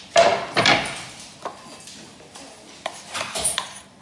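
Wooden spoon scraping and knocking chopped onion, garlic and ginger off a wooden chopping board and out of a small ceramic bowl into a pot: two loud scrapes in the first second, then lighter taps and scrapes.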